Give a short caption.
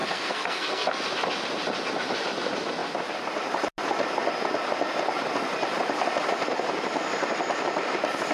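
Railway coach running on the track, heard from an open window: steady wheel clatter and rushing air.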